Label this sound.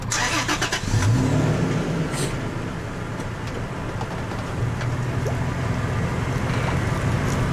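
pickup truck engine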